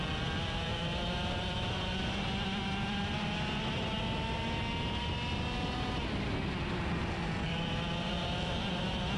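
IAME X30 125cc two-stroke kart engine at race speed, its revs climbing steadily for about six seconds, falling briefly, then climbing again.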